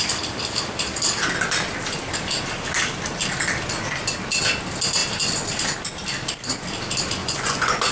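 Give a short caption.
Nine cats eating together from small bowls: a dense, irregular clatter of crunching and clinking against the bowls.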